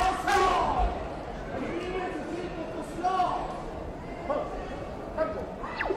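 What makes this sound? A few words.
people shouting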